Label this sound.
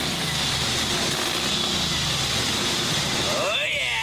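car engine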